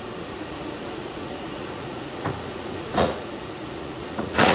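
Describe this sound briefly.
Brief handling noises of hands working on a car's body panels.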